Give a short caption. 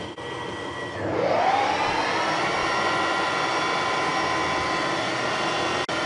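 Variable-speed metal lathe spinning up with a rising whine to about 1450 rpm and running steadily, with a whine from its drive.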